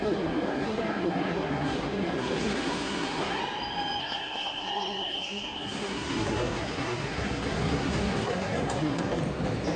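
81-717/714 metro train rolling into the platform and braking to a stop, its wheels and brakes giving a high squeal that is strongest just before it halts about five and a half seconds in. The train then stands while its doors open.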